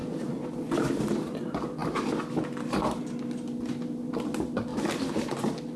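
Cardboard box and foam packing being handled and pulled apart: scattered rustles and light knocks, a few at a time, over a faint steady hum.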